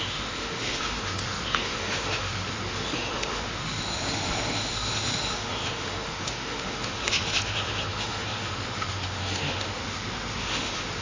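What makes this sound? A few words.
insect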